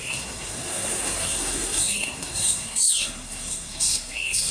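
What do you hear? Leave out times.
Parrots squealing: runs of quick, high-pitched, falling squeals, coming in bursts several times.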